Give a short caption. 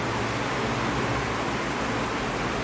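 Steady low hum with an even hiss over it: the background noise of the room, with no separate strokes or knocks standing out.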